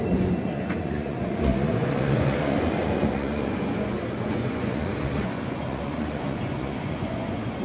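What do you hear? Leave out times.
Hong Kong double-decker tram running along its street tracks, heard from on board: a steady rumble and rattle of steel wheels on the rails.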